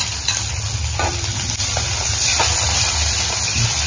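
Chopped onion, tomato and green chillies sizzling in hot oil in an iron kadai, with a metal spatula scraping and knocking against the pan about once a second as they are stirred.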